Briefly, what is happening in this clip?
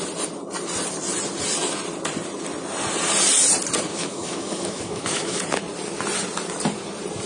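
Cardstock panels and paper flaps of a handmade gift box rustling and clicking as they are unfolded and handled.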